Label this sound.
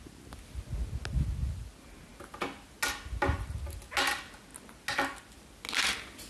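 parrot beak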